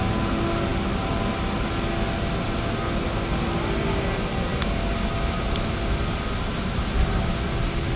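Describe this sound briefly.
Heavy diesel engine of a Liebherr HS 855 crawler crane running steadily under load, with a constant whine over the low rumble while its diaphragm-wall grab is worked.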